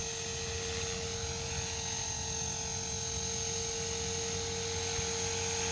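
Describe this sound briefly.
Blade 450X electric RC helicopter running: a steady high motor whine over the buzz of the spinning rotor, growing louder as it comes down and lands on the grass.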